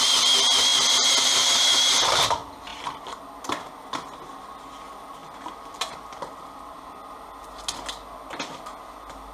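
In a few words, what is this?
cordless drill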